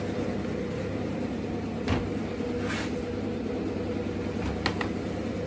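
A steady machine hum of several even tones, with a few short rustling scrapes as finely chopped onion is turned over by hand in a wooden trough.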